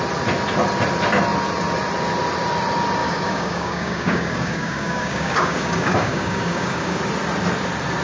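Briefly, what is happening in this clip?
Hitachi EX200 tracked excavator's diesel engine running steadily under hydraulic load as the machine swings and works its bucket, with a thin high steady whine. Several sharp metallic clanks and knocks sound over it.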